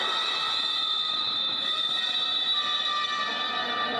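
A horn sounding one long, steady blast made of several tones at once, in a basketball gymnasium.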